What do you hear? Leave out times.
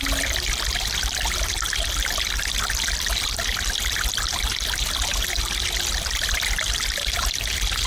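Water spilling over a small concrete weir in a stream, a steady splashing rush of falling water.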